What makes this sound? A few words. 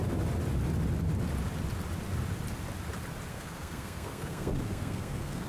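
thunderstorm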